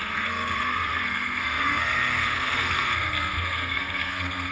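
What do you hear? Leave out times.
Snowmobile engine running under way, its pitch rising and falling as the throttle is worked, with wind and track noise on the hood-mounted microphone.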